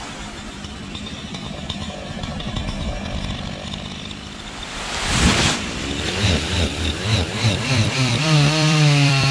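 Chainsaw cutting palm wood: the saw runs low at first, a loud rustling crash comes about five seconds in as the palm's fronds hit the ground, then the saw revs in pulses and holds at high speed near the end.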